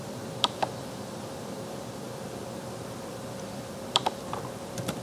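A few sharp computer-mouse clicks, several in quick pairs, about half a second in and again near the end, over a faint steady electrical hum.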